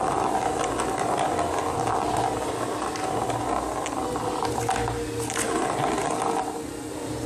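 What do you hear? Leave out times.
A plastic ball rolling and rattling around the track of a round cardboard cat scratcher toy as a kitten bats it. Sharp clicks and knocks come as paws strike the plastic ring and the spring-mounted feather wand.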